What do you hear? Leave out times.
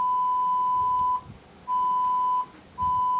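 Steady single-pitched test tone (about 1 kHz) from the TV, as broadcast on an otherwise empty satellite channel.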